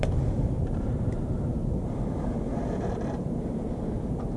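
Steady low outdoor rumble, with a sharp click just under half a second in and a fainter one about one and a half seconds in.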